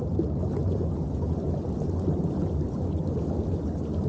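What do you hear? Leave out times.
Underwater reef ambience picked up through a camera housing: a steady low rushing of water with faint crackling.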